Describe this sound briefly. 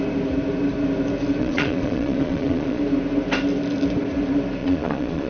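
Steady hum of a microwave oven running while it defrosts frozen corn kernels, with a few light clicks and knocks of kitchen utensils scattered through it.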